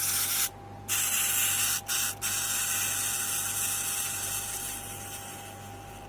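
Tiny wind-up capsule Plarail Thomas locomotive's spring motor and gears whirring as its wheels spin freely off the track. The whir stops briefly three times, then runs down and fades out.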